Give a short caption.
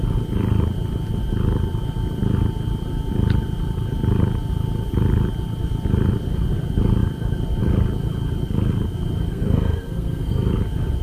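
A domestic tabby cat purring close to the microphone while being petted: a steady low rumble that swells and eases with each breath.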